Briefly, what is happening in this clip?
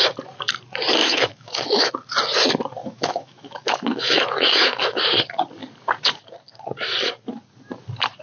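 A person eating close to the microphone.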